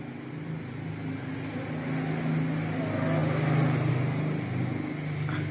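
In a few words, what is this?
vehicle engine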